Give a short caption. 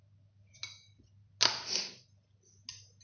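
Light clicks and clinks of a spoon and steel tableware being handled.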